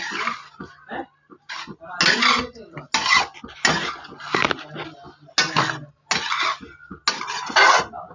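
Metal spatula scraping and stirring penne pasta in masala sauce around a metal kadhai, in repeated sharp strokes about one to two a second.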